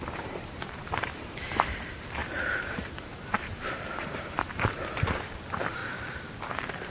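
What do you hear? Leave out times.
Footsteps on a gravel path: an irregular run of short crunches and clicks.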